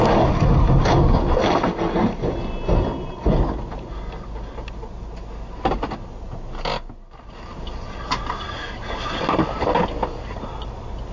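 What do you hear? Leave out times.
A car crashing into the highway barrier and overturning.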